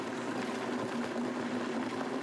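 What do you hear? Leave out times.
Countertop blender running at steady speed, blending frozen strawberries with milk and cottage cheese into a smoothie.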